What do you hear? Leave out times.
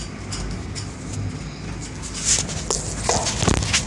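Strong storm wind blowing.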